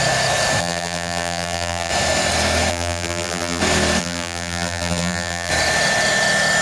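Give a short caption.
Small 300 W hot air gun running steadily: a fan whine held at one pitch over a rush of blown air, heating a plastic bag to shrink-seal it. A few light knocks from the bag and shoe being handled.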